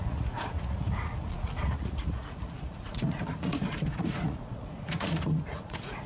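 A Rottweiler's paws thumping and scrabbling as it jumps onto and off a low wooden pallet platform and moves on concrete. The knocks come in clusters, with a sharp one about three seconds in.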